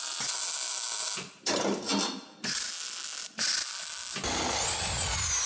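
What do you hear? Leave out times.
Sheet-metal body repair tools in quick succession: a power tool hisses with stops and starts.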